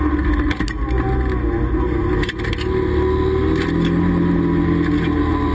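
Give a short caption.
Can-Am Commander side-by-side's V-twin engine running under way.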